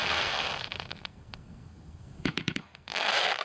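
Snake Charmer consumer firework cake firing: a loud hiss from the burning shots fades out over the first second, then a quick string of four or five sharp cracks comes about two and a half seconds in, followed by a short hissing rush as another shot leaves the tube.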